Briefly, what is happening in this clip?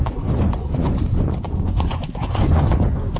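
A ridden horse's hooves striking a dry dirt trail in a quick, uneven rhythm, heard close up from the saddle.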